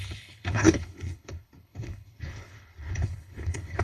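Car brake pedal assembly being worked loose and pulled out from under the dashboard: scattered knocks and clicks of metal and plastic parts, with rubbing and scraping between them.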